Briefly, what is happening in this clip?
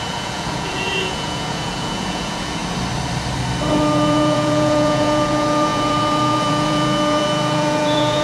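CNC router spindle running with a steady whine and cutting noise as it machines wood.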